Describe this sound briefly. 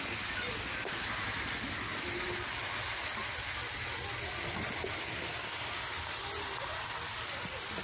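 Duck meat, onions and potatoes sizzling in hot oil in an iron karahi, a steady frying hiss as the meat starts to brown. A metal spatula stirs it, with a few short clicks against the pan.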